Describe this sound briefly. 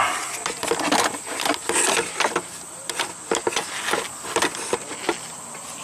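Gloved hands handling a plastic wiring connector and harness: rustling, with scattered small clicks and taps as a back-probe pin is worked into the connector's terminals. The rustling is busiest early on and gives way to sparser clicks.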